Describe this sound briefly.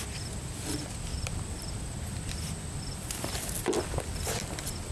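Several sharp knocks of an axe worked into the split in an oak round.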